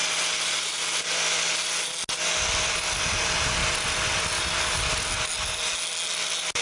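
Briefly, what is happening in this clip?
Angle grinder grinding the edge of a small steel patch disc held in locking pliers: a steady motor hum under loud grinding hiss.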